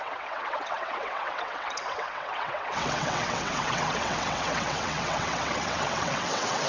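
Meltwater trickling, with a few separate drops falling. From about three seconds in comes the fuller, steady rush of a stream running past ice.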